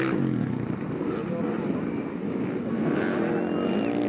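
Motocross dirt-bike engines revving, their pitch rising and falling over and over as the riders work the throttle through the jumps.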